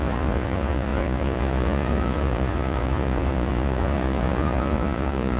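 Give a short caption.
Steady low rumble of a boat engine running, mixed with wind and water noise.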